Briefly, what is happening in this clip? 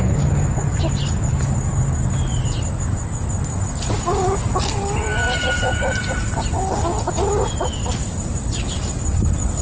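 Chickens clucking.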